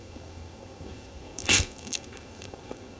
Sound effects > Other
Water Melon Stabs and impacts
Foley of a water melon being stabbed and hit with a kitchen knife. Goes well with some reverb.